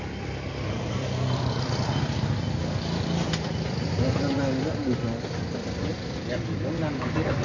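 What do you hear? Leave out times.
Indistinct voices talking in the background over a steady low engine rumble.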